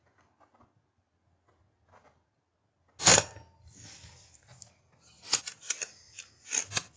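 A single sharp crack of an air rifle firing about three seconds in, with a brief ring after it. A run of smaller clicks and knocks follows.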